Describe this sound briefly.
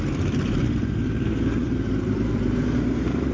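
Honda CB1100SF X-Eleven's inline-four engine pulling through the gears: its pitch climbs and drops back at each gear change, several times over, under steady wind noise.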